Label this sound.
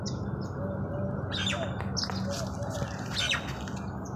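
foliage rustling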